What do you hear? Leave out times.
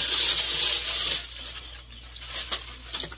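Hands rummaging through a box, its tissue-paper and plastic packaging rustling and crinkling.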